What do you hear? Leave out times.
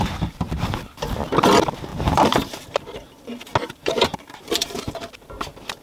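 Hands fitting a Toyota MR2 Spyder's stock ECU and plugging in its wiring-harness connectors: irregular rustling, scraping, knocks and small plastic clicks.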